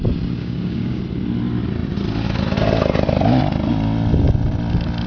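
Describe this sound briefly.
Enduro dirt bike engine running as the bike pulls away from close by and rides off.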